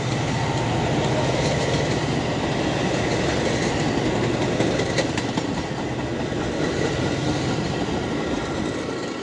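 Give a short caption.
EMD F40PH diesel locomotive (a 16-cylinder two-stroke engine) approaching and passing close by with its engine droning.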